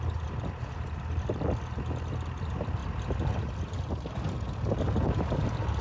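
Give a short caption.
Classic Land Rover's engine running steadily under way, heard from inside the cab, with scattered short knocks and rattles over the rough track.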